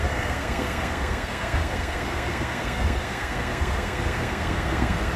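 Steady low hum and hiss of a Prusa XL 3D printer's fans running while the machine waits, purging filament, before the print starts.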